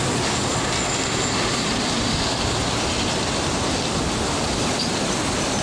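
John Deere 6250R tractor working under load, pulling a six-furrow Lemken reversible plough through the soil: a steady, even drone.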